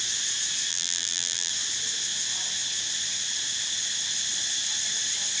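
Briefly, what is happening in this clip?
Insect chorus: a loud, steady, shrill drone of several high pitches at once, with a few faint short chirps in the latter half.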